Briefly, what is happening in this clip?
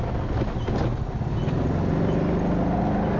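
Motorcycle engine running on the move.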